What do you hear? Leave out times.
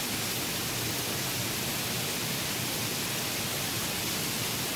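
Heavy rain in a summer thunderstorm, pouring down in a steady, even hiss.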